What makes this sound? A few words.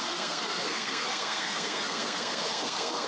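jet engine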